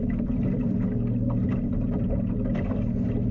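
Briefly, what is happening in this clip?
Outboard motor running steadily at trolling speed, a constant hum.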